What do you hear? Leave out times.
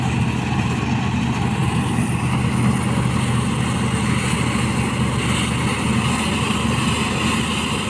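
New Holland TC5070 combine harvester running at work while cutting and threshing barley: a steady engine drone under a constant rushing noise.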